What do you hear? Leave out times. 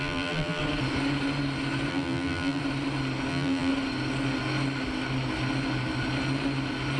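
Home-built MikroKopter Hexa hexacopter's six electric motors and propellers droning, heard close up from a camera fixed to the frame.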